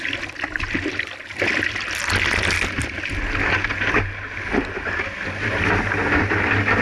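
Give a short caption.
Sea water rushing and splashing against a surfboard and the GoPro on its nose while the board is paddled and ridden on a wave. Under it runs a heavy, choppy rumble.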